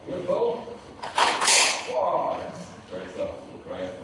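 A Christmas cracker pulled apart by two people: a short rip ending in a loud bang about one and a half seconds in, with soft voices around it.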